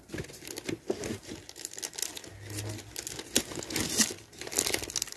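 Rummaging among cutting dies and their plastic sleeves: irregular crinkling and rustling of plastic with small clicks and knocks.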